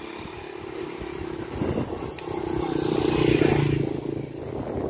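Motorcycle engine running with a steady drone that grows louder to a peak about three seconds in, then eases off.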